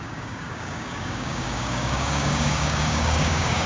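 A motor vehicle driving past on the street, its engine and tyre noise growing louder to a peak about three seconds in, then fading.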